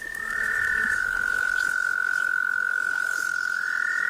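Two frogs giving long, steady trills at two different pitches. The higher one stops about a second in and starts again near the end, while the lower one holds through the middle.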